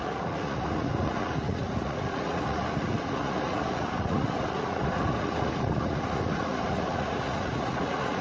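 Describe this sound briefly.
Steady helicopter rotor and engine noise.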